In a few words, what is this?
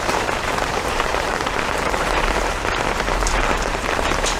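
rain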